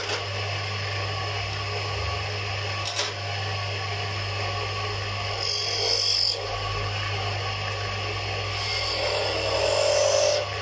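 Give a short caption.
Wood lathe running with a steady motor hum while a turning chisel cuts the spinning wooden spindle, scraping in several short passes.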